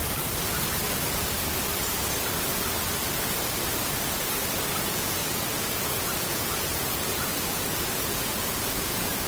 summer garden
garden, near forest with birds.
stafsäter recordings.
recorded july, 2008.